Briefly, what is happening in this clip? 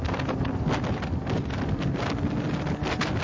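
Wind buffeting the microphone of a camera on a moving motorcycle, with the bike's engine running underneath.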